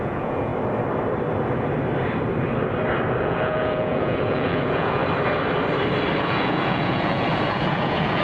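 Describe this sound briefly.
EVA Air Boeing 777-300ER on final approach with gear down: its twin GE90 turbofans make a steady jet rumble that grows gradually louder as the airliner nears. Whining fan tones ride on top of the rumble.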